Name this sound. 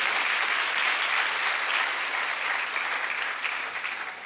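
audience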